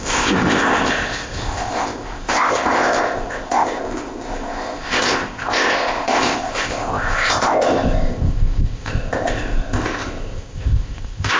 Sound effects > Objects / House appliances
Junkyard Foley and FX Percs (Metal, Clanks, Scrapes, Bangs, Scrap, and Machines) 199
Ambience, Clank, Environment, Junkyard, Machine, Perc, Percussion, rubbish, scrape, Smash, trash, waste